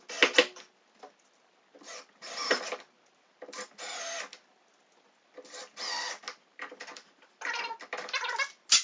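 Cordless DeWalt drill-driver running in short bursts, stopping and starting several times, as it drives hinge screws into a wooden door lining.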